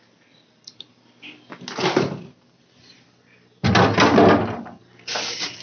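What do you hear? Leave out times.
Refrigerator crisper drawer and door being handled: a few clicks and short plastic clatters.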